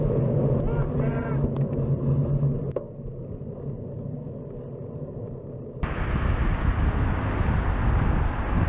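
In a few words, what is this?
wind noise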